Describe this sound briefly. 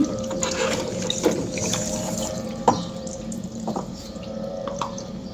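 Water trickling and dripping out of a front-loading washing machine's drain-pump filter housing as the filter cap is unscrewed, with a few sharp clicks and knocks of the plastic cap. This is the leftover water draining from the machine through the opened filter.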